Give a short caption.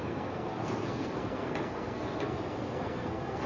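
1977 KONE inclined elevator car travelling up its incline on rails: a steady running noise with a few faint ticks.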